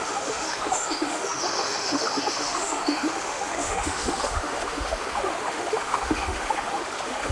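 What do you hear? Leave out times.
Shallow stream water rushing steadily over a flat rock bed.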